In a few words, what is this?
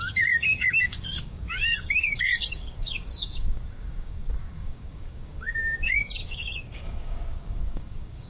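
bird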